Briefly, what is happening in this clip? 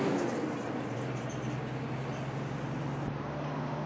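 Road traffic noise fading in.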